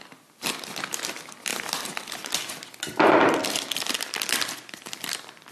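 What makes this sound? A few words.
plastic bag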